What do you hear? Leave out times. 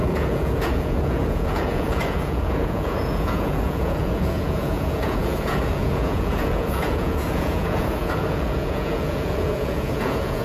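R46 subway train rolling past the platform with a steady low rumble of steel wheels on rail.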